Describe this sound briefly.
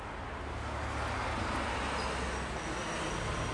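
Heavy diesel trucks driving past one after another, among them a front-loader garbage truck and a tanker semi: a low engine rumble with tyre and road noise that swells and fades as each one passes. The sound breaks off abruptly a few times.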